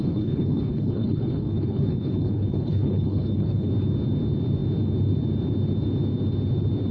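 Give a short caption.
Steady cabin drone of a turboprop airliner's engines and propellers in cruise, a heavy low hum with a thin steady high whine above it.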